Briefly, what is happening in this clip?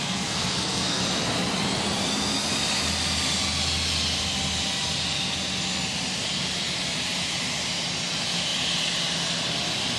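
Jet airliner's turbofan engines running steadily: a high whine that slowly wavers in pitch over a low rumble.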